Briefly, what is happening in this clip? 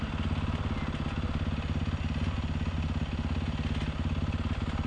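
Motorcycle engine running steadily throughout.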